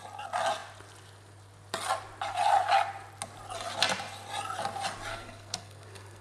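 A metal spoon stirring and scraping a thick curry sauce in a metal frying pan in irregular strokes, with a light sizzle from the pan and a steady low hum underneath.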